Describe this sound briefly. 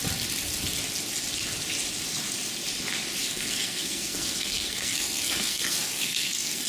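Steady patter of dripping water, like light rain falling on hard ground.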